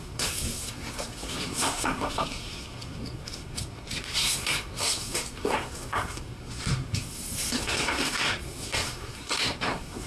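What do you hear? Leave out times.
Paper prop banknotes being counted by hand: soft rustling with irregular small flicks and snaps as single bills are peeled off a stack, a few louder than the rest.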